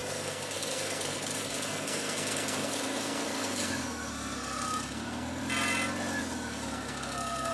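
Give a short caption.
Wood-Mizer portable band sawmill: its engine spins up to full speed and the band blade saws through a log with a steady hiss.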